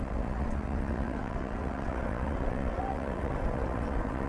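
Twin-engine turboprop airliner taxiing, its engines giving a steady drone over a broad rumble. A short rising chirp about three seconds in.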